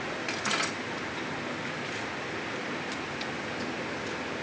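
A knife chopping chicken on a wooden block: a quick cluster of sharp knocks about half a second in, then a few lighter taps, over a steady background hiss.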